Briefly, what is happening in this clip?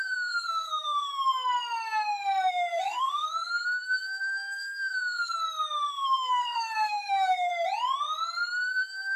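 Emergency siren heard close up, sounding a slow wail: each cycle rises quickly in pitch.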